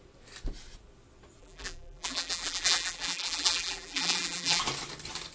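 Foil trading-card pack wrapper being torn open and crinkled by hand, a dense crackling that starts about one and a half seconds in.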